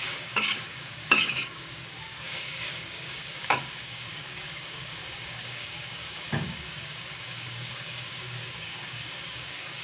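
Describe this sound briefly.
Bean sprouts and mushrooms sizzling in a stainless-steel wok.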